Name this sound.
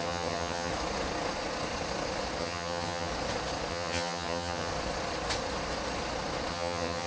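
vehicle engine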